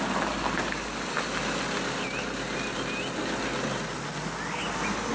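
A steady rushing noise with a few short bird chirps above it.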